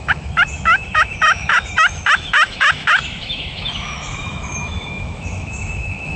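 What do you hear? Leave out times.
Wild turkey yelping.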